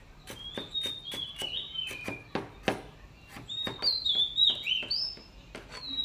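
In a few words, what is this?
cleaver chopping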